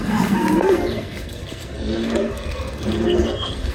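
Birds calling: a low cooing call comes three times, about a second apart, with a brief high chirp near the end.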